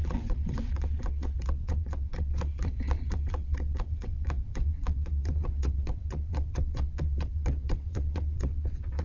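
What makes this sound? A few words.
clicking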